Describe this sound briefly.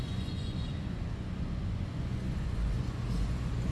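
Steady low engine rumble.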